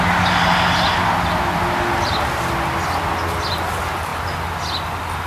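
Outdoor garden ambience: a steady background hiss with a small bird chirping briefly about once a second.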